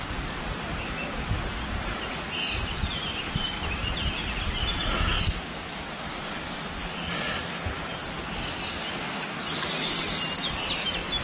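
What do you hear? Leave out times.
Small birds chirping and trilling in short, repeated phrases, with a few sharp ticks among them.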